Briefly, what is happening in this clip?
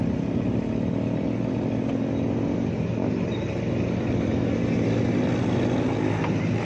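Motorcycle engine running at low speed, heard from the rider's own bike, with a steady engine note over wind and road rumble as the bike slows down.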